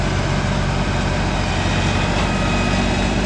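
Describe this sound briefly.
LS compact tractor's diesel engine running steadily at an even speed as the tractor drives up to a log with its loader grapple raised.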